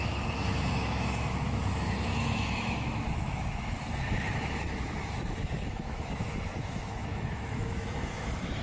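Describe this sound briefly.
John Deere tractor engine running steadily under load as it pulls a Pöttinger twin-rotor grass rake through mown grass, with a higher whine coming and going over the engine hum.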